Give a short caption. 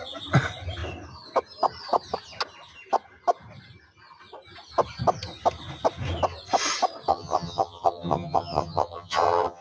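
Aseel hens clucking in long runs of short, rapid clucks, with high chirps over them.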